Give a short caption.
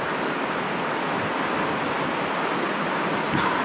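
River water rushing steadily.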